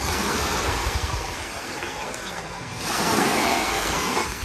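Small sea waves washing onto a sandy beach, swelling about three seconds in and easing off near the end.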